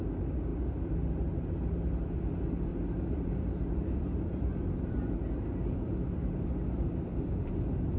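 Airliner cabin noise during the descent: a steady low rumble of engine and rushing air heard from inside the cabin, with a faint steady hum underneath.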